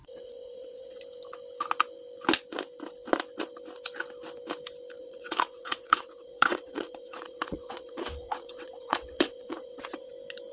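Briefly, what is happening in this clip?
Slate pencils bitten and chewed close to the microphone: a rapid, irregular run of dry crunches and snaps.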